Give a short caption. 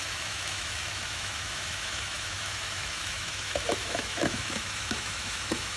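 Lamb strips and sliced red onion sizzling on a ribbed grill plate.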